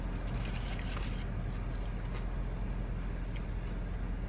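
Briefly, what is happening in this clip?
Steady low vehicle drone with an even hiss.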